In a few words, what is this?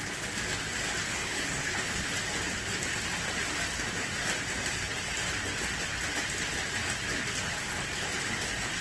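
water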